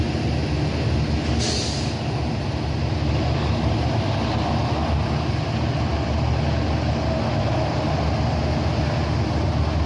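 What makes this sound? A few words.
background noise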